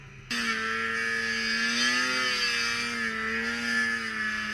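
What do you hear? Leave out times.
Snowmobile engine running through deep powder, its pitch rising and falling as the throttle is worked.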